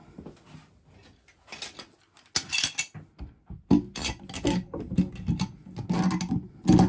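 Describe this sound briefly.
Steel screw clamps being handled and tightened down onto a wooden caul: irregular metallic clicks, knocks and rattles in bursts, with quieter handling noise between.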